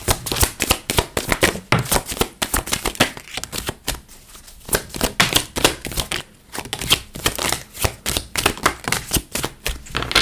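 Tarot cards being shuffled and dealt out onto a wooden tabletop: a dense, irregular run of quick card flicks and taps, with a short pause near the end.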